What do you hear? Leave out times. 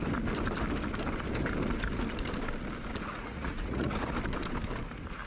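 Mountain bike rolling fast down a dirt trail: wind rushing over the microphone and knobby tyres on the dirt, with frequent short rattles and knocks from the bike over bumps.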